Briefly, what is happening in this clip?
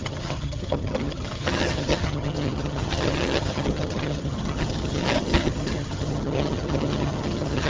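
Wind buffeting a helmet or chest camera's microphone while snowboarding downhill, with the board sliding and scraping over snow.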